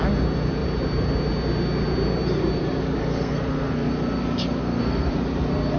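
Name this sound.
subway train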